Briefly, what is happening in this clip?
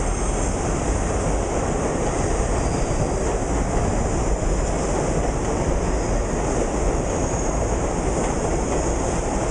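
New York City subway train running through a tunnel: a steady rumble and wheel noise.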